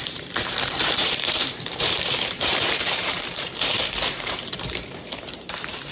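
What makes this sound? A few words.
plastic bag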